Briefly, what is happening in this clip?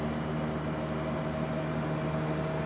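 Single-engine propeller airplane's piston engine and propeller droning steadily at one even pitch as it flies toward the listener.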